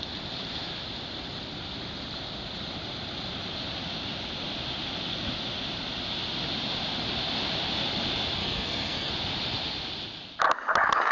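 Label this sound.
surf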